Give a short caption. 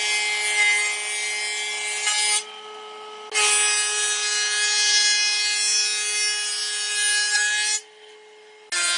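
Combination jointer-thickness planer running and planing wooden boards: a steady cutterhead whine over the hiss of shavings being cut. There are brief drops in level between passes, and the machine's pitch shifts a little from one pass to the next.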